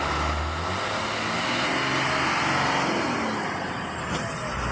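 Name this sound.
truck engine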